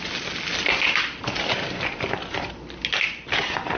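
Plastic oven bags and a bag of mussels crinkling as they are handled, with sharp clicks of mussel shells knocking together about a second in and again near the end.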